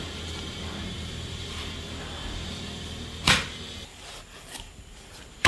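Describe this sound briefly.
A hand tool striking into a heap of wet potter's clay being worked up for a large pot: three sharp whacks.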